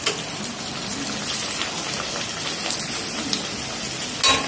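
A stuffed puri deep-frying in hot oil in a steel kadai, a steady sizzle. About four and a half seconds in comes one sharp metallic clack with a brief ring, the spatula knocking against the pan.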